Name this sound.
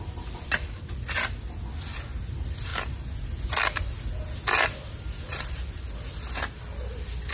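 clicks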